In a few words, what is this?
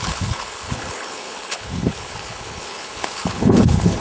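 wind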